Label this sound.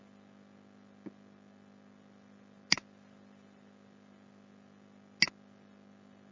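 mouse click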